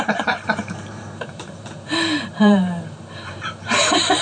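A man and a woman laughing in short bursts, with a lull in the middle and a falling laughing cry about two seconds in, building again near the end.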